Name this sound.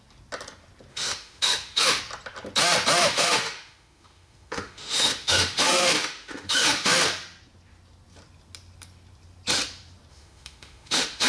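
power drill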